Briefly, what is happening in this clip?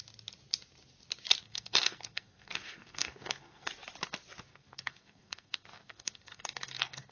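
Wax paper wrapper of a 1985 Garbage Pail Kids sticker pack being torn open and crumpled by hand.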